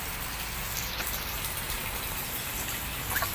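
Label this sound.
poultry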